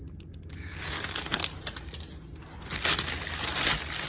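Clear plastic bag crinkling as the books inside it are handled. The crinkling starts about half a second in and grows louder in the last two seconds.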